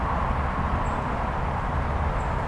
Wetlands area and elevated boardwalk, Heritage Park Trail, Smyrna, GA, USA - Wetland Boardwalk
An ambience recording made on the side of a boardwalk over some wetlands. It's winter, so wildlife activity is minimal. There were some squirrels rustling in the leaves, as well as some birds. It's a nice place, but there's a busy road off to the right side that produces lots of traffic sounds. EQ was done in post to reduce the traffic rumble.
[Tascam Dr-100mkiii w/ Primo Em-272 Omni mics]